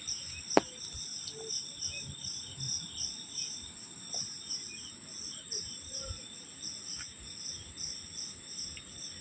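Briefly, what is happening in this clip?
Insects calling steadily: a continuous high-pitched buzz under a regular, rhythmic cricket chirping.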